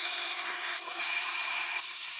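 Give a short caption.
A table saw ripping thick wooden boards lengthwise, the blade whining and rasping through the wood. The motor's pitch sags under load and recovers several times as boards are fed through.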